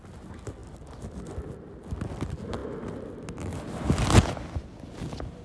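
Rustling and scattered light knocks, with one louder rustle a little after four seconds in.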